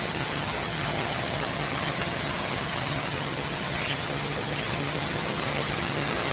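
Steady chorus of chirping insects: a high, evenly pulsing trill over a soft hiss.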